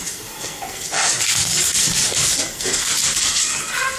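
A small dog's excited barks and yelps, several in quick succession from about a second in, as it chases a laser pointer dot.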